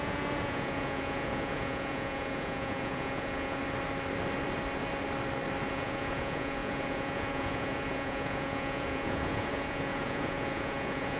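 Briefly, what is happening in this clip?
Electric motor and propeller of an FPV model aircraft running at steady cruise throttle, picked up by the onboard camera as a steady tone over a haze of wind rush.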